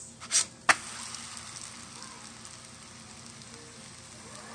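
Pancake sizzling in a hot frying pan as it is flipped: a brief scrape and a sharp knock about a second in, then a steady frying sizzle.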